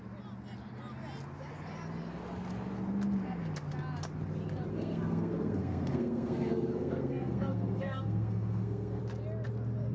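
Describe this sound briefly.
A motor vehicle engine running and growing louder.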